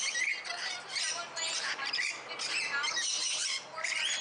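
Several rainbow lorikeets giving harsh, high-pitched screeches in quick succession, their calls overlapping.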